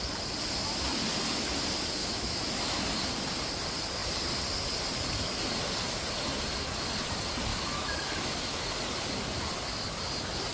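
Steady rushing of water in a water park, an even hiss and rumble with no distinct splashes or knocks.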